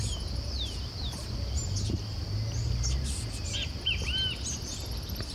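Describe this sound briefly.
Outdoor ambience: a steady high-pitched insect drone with many short bird chirps scattered through it, over a faint low rumble.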